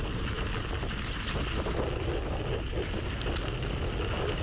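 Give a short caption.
Mountain bike on studded tyres riding a trail.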